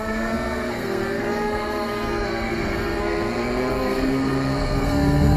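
Seagull Edge 540 RC aerobatic model's engine running on the ground. Its pitch dips at the start, wavers, then rises and holds higher from about three and a half seconds in as the throttle is opened for the takeoff roll.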